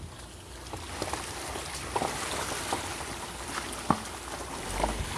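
Standard road tyres rolling through a wet, muddy gravel track, with water splashing and sloshing and many short clicks and knocks of stones and grit under the tread.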